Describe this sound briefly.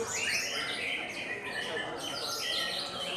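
White-rumped shamas singing together in a dense, overlapping chorus of fast whistled phrases, sweeps and chatters.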